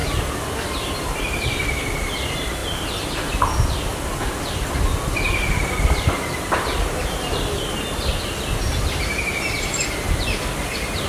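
Wild birds calling: many short falling chirps, with a thin falling whistle that comes back about every four seconds, over a low steady rumble of background noise.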